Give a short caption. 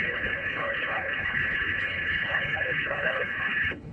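Steady low hum in a tower crane cab, with a couple of faint clicks.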